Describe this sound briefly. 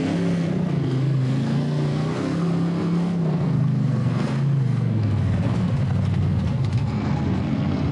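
Lifted Chevrolet square-body mud truck's engine revving hard as it churns through deep mud, the pitch rising and falling several times.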